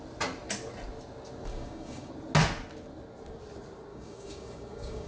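Dishes and cups knocking against a stainless steel sink as they are washed: two light knocks within the first second, then one sharp clatter about two and a half seconds in.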